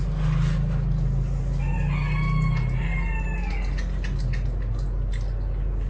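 A drawn-out animal call with a pitch that wavers, lasting about a second and a half and starting about two seconds in. Under it runs a steady low hum, with faint clicks.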